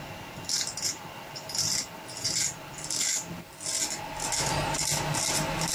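Straight razor scraping through lathered beard stubble on the cheek in a series of short, faint strokes, about a dozen.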